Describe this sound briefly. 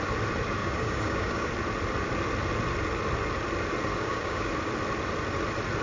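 Steady, even hiss with a faint hum underneath, unchanging throughout and without distinct events.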